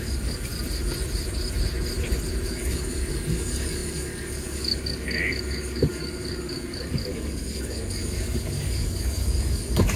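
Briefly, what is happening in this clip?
Night insects chirring in a fast, even, high-pitched pulse over the low rumble of a car moving slowly.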